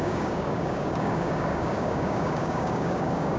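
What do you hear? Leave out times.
Steady cabin noise of a Boeing 737-300 at cruise, heard inside the cabin: the even rush of airflow and the CFM56 turbofan engines, with a faint steady whine underneath.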